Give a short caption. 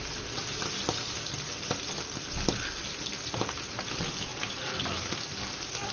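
Halved mushrooms sizzling as they fry in oil in a non-stick frying pan, with the spatula scraping and tapping the pan now and then.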